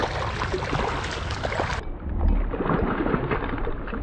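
Water sloshing and splashing, with scattered sharp clicks and a low rumble of wind on the microphone. The sound turns duller about two seconds in.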